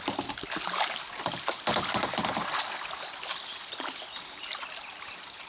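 Double-bladed kayak paddles dipping into river water: a run of small splashes and drips over a steady wash of moving water, busiest about one and a half seconds in.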